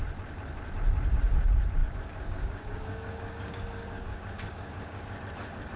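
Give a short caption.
Nissan Titan XD pickup truck idling steadily.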